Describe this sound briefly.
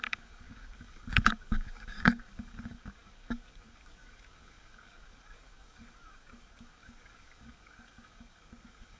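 Lake water lapping and splashing against the hull of a wooden rowing boat, close to the microphone.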